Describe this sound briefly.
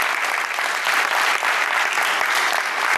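Audience, mostly schoolchildren, applauding: many hands clapping together in a steady, dense patter.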